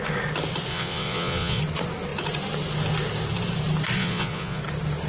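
Scattered small clicks and taps of fingers pressing the buttons of a handheld SJ7000 action camera to switch on its Wi-Fi. The sharpest click comes about four seconds in, over a low steady hum.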